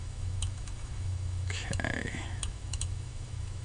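A handful of sharp computer mouse clicks: one a little after the start and a quick cluster near the end, as files are dragged and dropped. A steady low electrical hum runs underneath.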